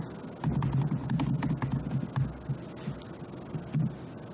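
Typing on a computer keyboard: a quick run of keystrokes for about two seconds, then one more click about four seconds in.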